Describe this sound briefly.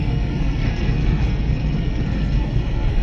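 Steady low rumble of road and tyre noise from a car driving through a road tunnel, heard from inside the cabin.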